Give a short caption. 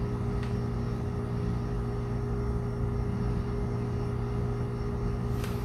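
Steady low electrical hum, with a couple of faint clicks.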